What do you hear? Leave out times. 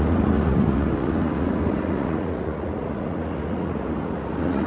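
EMD diesel locomotive engine running as the locomotive approaches slowly.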